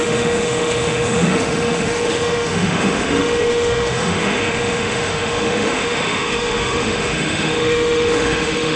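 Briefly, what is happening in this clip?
L-fold dispenser napkin paper machine running at production speed.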